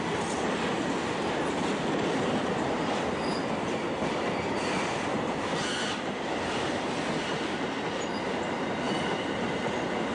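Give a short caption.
Loaded container flat wagons of a freight train rolling past close by: steel wheels running over the rails with a steady noise and a clickety-clack of short clicks as the wheel sets cross the rail joints.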